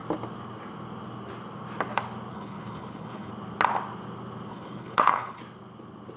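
Hollow red plastic egg shells set down and knocked onto a tabletop: about five short sharp clacks, the last the loudest, with a pair close together about two seconds in. A steady low hum sits underneath.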